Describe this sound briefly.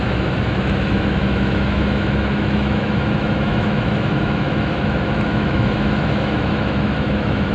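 Heavily laden truck's engine running steadily while driving, heard from inside the cab with road noise; the engine note shifts in pitch a few times as the speed changes.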